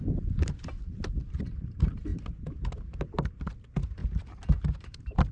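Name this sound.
knocking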